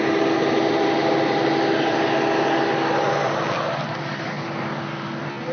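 Yanmar YH850 combine harvester's diesel engine and unloading auger running steadily while threshed rice grain pours from the boom spout into a sack with a rushing hiss. The hiss eases about four seconds in.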